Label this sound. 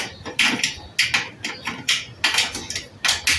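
Allen key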